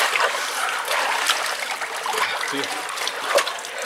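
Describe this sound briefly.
Swimmers splashing in canal water close by: a steady run of splashes and sloshing.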